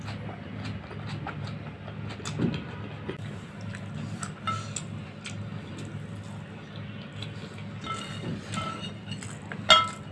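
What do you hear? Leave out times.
Eating with the hands from a ceramic plate: fingers scraping and gathering rice, with chewing and a few sharp clinks on the plate that ring briefly. A steady low hum runs underneath.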